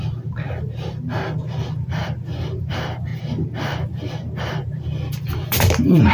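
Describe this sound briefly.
A man breathing hard, panting and gasping, through a set of push-ups, over a steady low hum.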